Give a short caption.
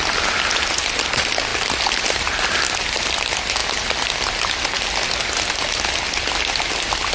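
Steady rain falling, an even hiss peppered with many sharp ticks of single drops striking close by, a few standing out above the rest.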